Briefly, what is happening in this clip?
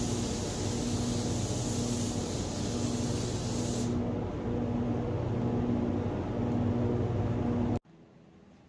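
Compressed-air spray gun hissing as it sprays base coat, over the steady hum and rush of the paint booth's airflow.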